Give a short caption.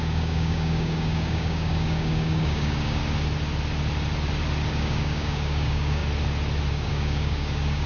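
Piper PA-28's piston engine and propeller droning steadily in flight, heard inside the cabin.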